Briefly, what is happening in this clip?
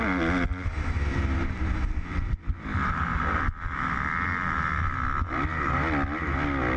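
Kawasaki KX250F four-stroke single-cylinder motocross engine revving hard through the gears, its pitch repeatedly rising and falling as the throttle is opened and shut while the bike is ridden around a dirt track. A steady low wind rumble on the microphone runs underneath.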